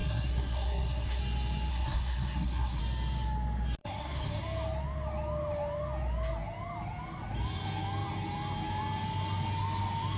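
Fire engine sirens: a slow wail rising and falling throughout, joined about three and a half seconds in, after a brief break in the sound, by a fast repeating yelp, over the low rumble of the trucks' engines.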